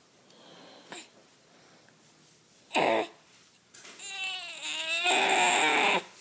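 Baby's short grunt about two and a half seconds in, then a longer wavering whine that gets louder and stops shortly before the end. These are the grunts of a baby straining to fill its diaper.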